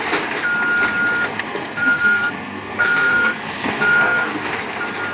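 Heavy-equipment backup alarm beeping once a second at a single steady pitch, starting about half a second in, over the noise of a working excavator and the clatter of scrap metal.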